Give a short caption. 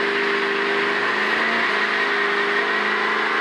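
Diesel pickup truck engine held at high revs during a burnout.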